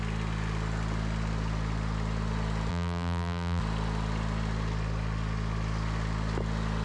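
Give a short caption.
Engine of a tracked spider lift running steadily.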